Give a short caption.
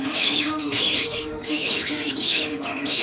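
A flock of budgerigars chattering and squawking in a constant stream of rapid short calls.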